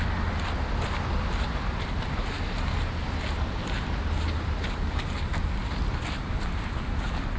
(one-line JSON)
{"title": "大安森林公園, Da'an District, Taipei City - walking in the Park", "date": "2015-07-25 19:40:00", "description": "walking in the Park, Footsteps, Traffic Sound", "latitude": "25.03", "longitude": "121.54", "altitude": "12", "timezone": "Asia/Taipei"}